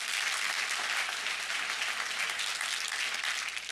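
Congregation applauding, a dense patter of many hands clapping that fades away shortly before the end.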